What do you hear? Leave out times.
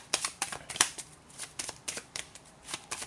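A deck of tarot cards being shuffled by hand: a quick, irregular run of sharp card clicks and snaps.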